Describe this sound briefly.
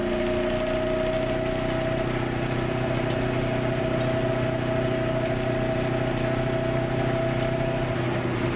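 Goggomobil's air-cooled two-stroke twin engine pulling the car along at a steady pace, heard from inside the small cabin with road noise.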